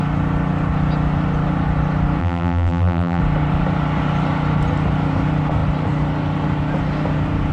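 Boat motor running steadily, a constant low hum.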